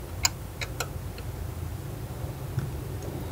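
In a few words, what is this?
socket wrench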